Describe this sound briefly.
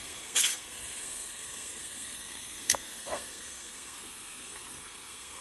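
Garden hose spray nozzle hissing steadily as it sprays water at a dog, with a handful of short, sharp sounds spread across it.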